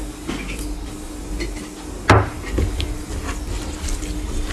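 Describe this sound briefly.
Eating sounds close to the microphone: fingers mixing rice and mutton curry on a tray and dipping into steel bowls of gravy, with biting and chewing. Scattered sharp clicks and knocks run through it.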